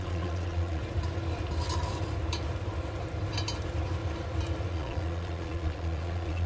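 A metal ladle stirring and scraping through a thick mutton curry in an aluminium pot, with a few short clinks of the ladle against the pot in the first half, over a steady low hum.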